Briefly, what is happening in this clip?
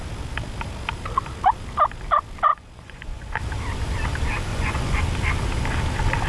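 Wild turkey yelping.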